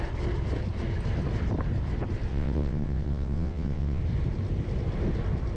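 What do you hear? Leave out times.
Wind buffeting the microphone of a bicycle-mounted camera during a fast downhill ride: a loud, steady rush with a heavy low rumble throughout.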